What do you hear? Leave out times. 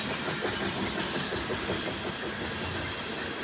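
Loaded coal hopper cars of a freight train rolling past, steel wheels clacking over the rail joints with a few brief squeals.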